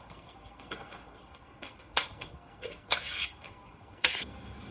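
Metal wok and spatula clanking as they are handled and set on the stove: a few sharp knocks, the loudest about two, three and four seconds in.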